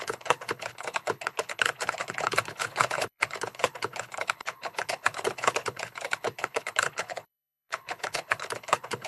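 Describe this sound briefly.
Rapid typing on a computer keyboard.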